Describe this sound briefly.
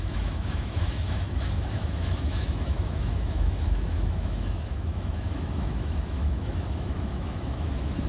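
Diesel-electric freight trains running past.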